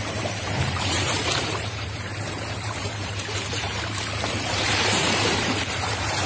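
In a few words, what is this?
water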